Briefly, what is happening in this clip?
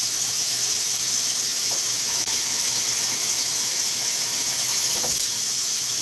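Cornmeal-coated catfish fillets deep-frying in hot oil in a skillet: a steady sizzle with occasional crackles and pops.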